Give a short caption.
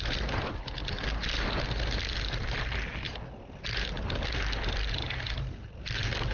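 Mountain bike riding fast down a dirt and rock trail, heard from a handlebar-mounted GoPro: a continuous rumble of tyres over dirt and stones with wind on the microphone and frequent knocks and rattles from the bike.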